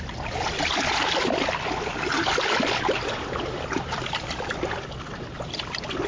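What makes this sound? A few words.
fish handling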